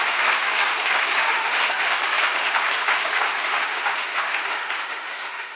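Audience applauding, dense clapping that dies away near the end.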